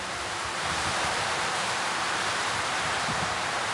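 Heavy rain falling in a steady, loud hiss.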